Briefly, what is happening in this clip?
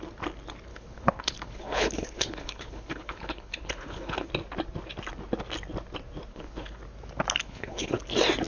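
Close-up mouth sounds of a person eating braised fatty pork: chewing and biting, with irregular smacks and clicks throughout.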